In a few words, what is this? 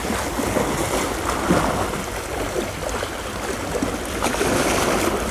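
sea waves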